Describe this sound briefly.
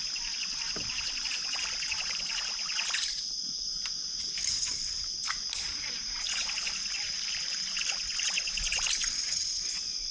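Water sloshing and trickling against a kayak on the lake.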